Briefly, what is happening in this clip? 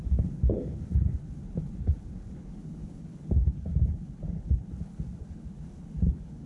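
Low, irregular thumps and rumble: handling noise from a handheld camera being moved about.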